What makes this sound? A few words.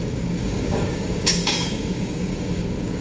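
spatula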